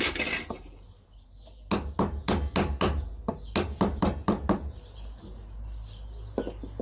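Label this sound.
metal tapping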